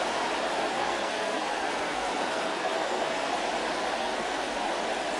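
A large congregation praying aloud all at once, many voices blending into one steady wash of sound with no single voice standing out.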